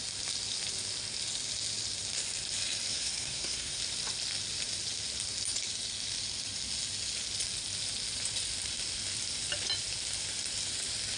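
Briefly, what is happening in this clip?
Thin pork slices sizzling on a hot electric grill plate: a steady frying hiss.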